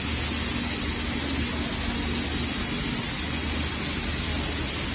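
Steady hiss with a faint low hum underneath, even throughout, with no distinct knocks or clicks.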